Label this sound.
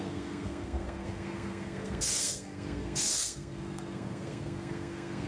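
hiss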